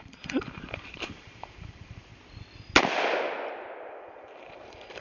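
A single shot from a Smith & Wesson 686 Plus .357 Magnum revolver firing a 158-grain jacketed soft-point, about three seconds in: a sharp crack followed by a long echo that fades over about a second and a half.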